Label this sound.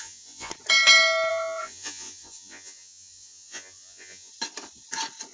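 spoon and pan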